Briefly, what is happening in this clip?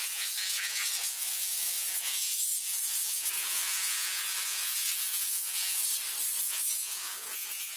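Pressure-washer jet spraying water onto a car's paintwork, rinsing off foam.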